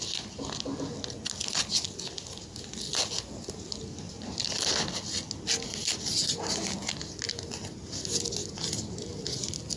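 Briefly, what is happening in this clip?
Wrapping paper and flower stems being handled, rustling and crinkling in many short, irregular crackles as a bouquet is wrapped by hand.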